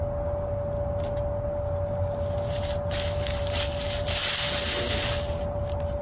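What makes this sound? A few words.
leaves rustling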